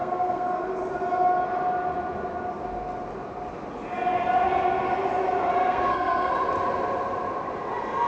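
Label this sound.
horn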